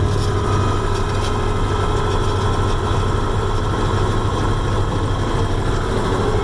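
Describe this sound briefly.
1989 Mack Superliner's E9 V8 diesel running steadily as the truck drives down the road, heard from inside the cab.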